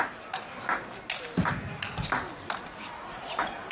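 A fast table tennis rally: the celluloid-type ball cracks off rubber bats and the table in sharp clicks about every third of a second, with a brief gap near the three-second mark. Just before the end comes a heavier knock with a low thud.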